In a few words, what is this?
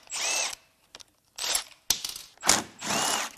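power tool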